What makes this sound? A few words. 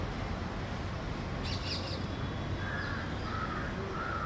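crow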